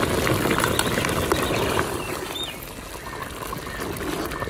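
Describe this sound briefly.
Pot of rice and peas at a rolling boil, bubbling and popping steadily as the rice takes up the last of the water.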